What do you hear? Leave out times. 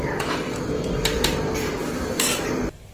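Slotted metal spoon stirring and scraping cooked rice in a metal pot, with clinks of spoon on pot.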